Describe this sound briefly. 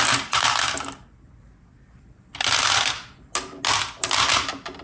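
Glass marbles rolling down a wavy wooden HABA slope with a steady rolling rumble, and clattering as they drop into a plastic toy dump-truck bed onto a heap of other marbles.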